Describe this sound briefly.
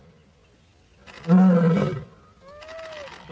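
Asiatic lioness roaring: a bout of about seven deep roars, the first ones long, each one shorter and coming sooner after the last.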